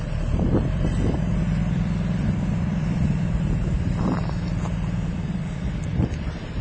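Heavy engine running at a steady speed, with wind buffeting the microphone now and then.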